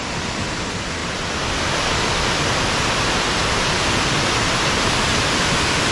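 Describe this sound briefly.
Waterfall.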